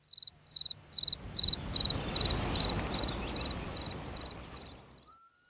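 Insect chirping in a regular series of short, high, buzzy chirps, about two and a half a second, fading out near the end, over faint background noise.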